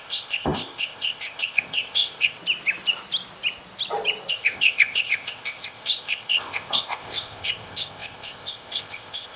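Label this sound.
bird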